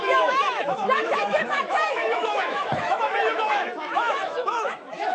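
Several people shouting over one another in a heated argument, with overlapping voices and no single clear speaker. The noise dips briefly just before the end.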